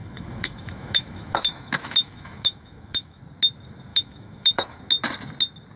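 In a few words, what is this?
hammer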